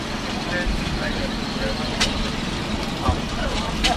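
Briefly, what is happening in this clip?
Outdoor show ambience.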